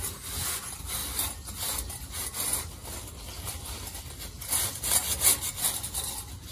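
A damp paper towel rubbed and wiped back and forth over the sheet-metal top of an air handler's evaporator coil plenums, an irregular rasping scrape over a low steady hum.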